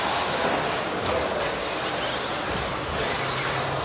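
1/10 electric stadium trucks with 13.5-turn brushless motors racing on a carpet track: a steady mix of high motor whine and tyre and chassis noise.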